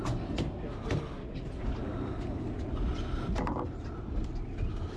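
Boat engine idling steadily, with a few sharp knocks over it.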